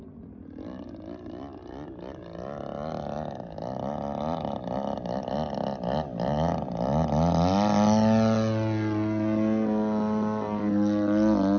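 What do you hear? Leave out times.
GP-76cc gasoline engine and 24x9 propeller of a large aerobatic RC plane running in flight. The engine note keeps rising and falling as the throttle changes, with the pitch sweeping down and back up as the plane swoops past.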